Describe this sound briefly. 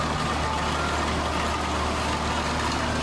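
Metal-tube wind chimes clinking faintly now and then in a light breeze, over a steady low mechanical hum.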